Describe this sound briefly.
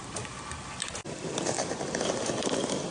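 An N-gauge model train car handled and pushed along its plastic track by hand.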